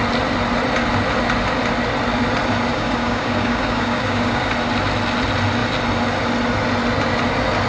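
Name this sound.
lathe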